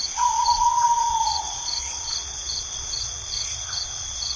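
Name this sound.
bird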